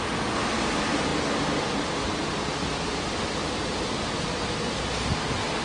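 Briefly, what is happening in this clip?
Steady whooshing hum of ventilation and air-conditioning inside an Alstom Metropolis metro carriage standing with its doors open.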